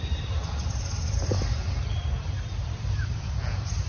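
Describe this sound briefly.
Outdoor forest ambience: a steady low rumble with faint high-pitched chirps and trills now and then.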